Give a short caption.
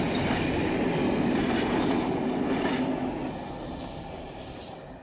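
Container freight wagons rolling past on the rails, the wheels clacking over rail joints.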